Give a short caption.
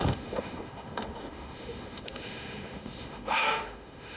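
A man climbing into the back seat of a Tesla Model Y.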